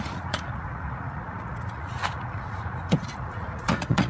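Scattered sharp knocks and taps, the loudest a quick cluster about three and a half seconds in, over a steady low background hum.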